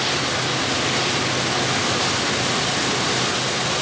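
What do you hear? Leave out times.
Diesel freight train approaching.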